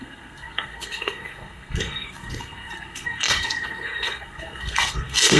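Hands handling a small sealed cardboard product box and picking at it: faint scrapes and clicks, with a sharp tap about three seconds in and a few more taps after. Near the end comes a short hum of a voice.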